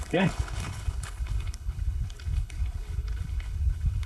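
Uneven low rumble of wind buffeting the microphone, with a short spoken "e aí" just after the start and a few faint clicks.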